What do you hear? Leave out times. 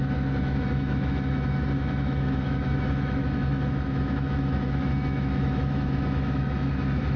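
Steady low drone of a survey ship's machinery running at an even pitch and level, with a constant hum and a few higher steady tones above it.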